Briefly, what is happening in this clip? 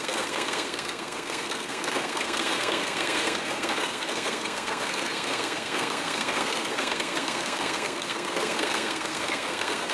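Hard rain pattering on a skylight window: a dense, steady spatter of drops striking the pane.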